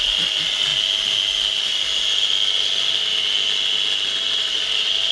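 Baby-food maker's built-in blender motor running steadily with a high whine, puréeing steamed vegetables, chicken and pasta in its jar.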